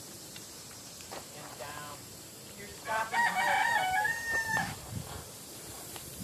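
A rooster crowing once, about three seconds in: one call of nearly two seconds that ends on a long held note. A sharp click right at the end.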